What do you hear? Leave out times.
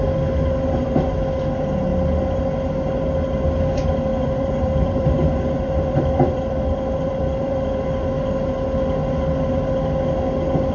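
Train running steadily along the track, heard from the front cab: a continuous rumble with a steady, unchanging whine over it, and scattered short knocks and clicks as the wheels run over rail joints and points.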